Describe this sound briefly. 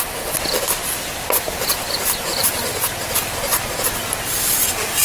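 Light ticks and scattered sharp clicks and taps of a knife and hands working garlic and shallots on a wooden chopping block.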